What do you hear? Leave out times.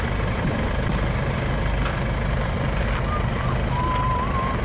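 Steady low rumble of distant road traffic on a night lakeshore, with a few short sharp clicks.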